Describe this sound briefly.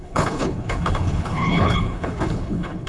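Elevator coming to a stop and its doors sliding.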